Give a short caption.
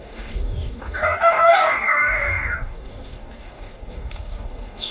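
Crickets chirping steadily in a fast, even pulsing trill.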